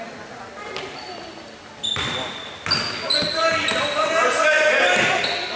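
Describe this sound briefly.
Indoor basketball game sounds on a hardwood gym court: the ball bouncing as players dribble, sneakers squeaking in short sharp chirps, and spectators' voices throughout.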